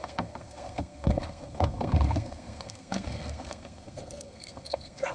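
Two sharp knocks about a second and a half and one and a half seconds in, followed by scuffing and scattered small clicks: handling noise as the camera is brought down close to a metal-treaded step.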